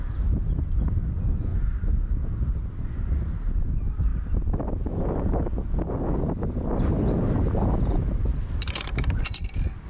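Wind rumbling and buffeting on the microphone of a handheld camera while walking, with a few sharp clicks just before the end.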